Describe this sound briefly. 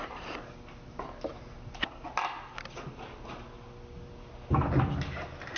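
Handling noises of a crossbow being lifted onto a wooden rest and readied with a bolt: scattered clicks and rustles.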